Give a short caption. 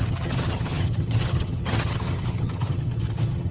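Close rustling and handling noise on the phone's microphone, crinkling plastic and clothing, in irregular bursts over a steady low hum.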